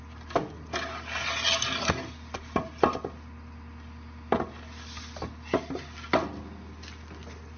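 Scattered knocks and clatters with a brief scraping rub, as a wooden 2x4 and the power broom's metal frame are handled and shifted. A steady low hum runs underneath.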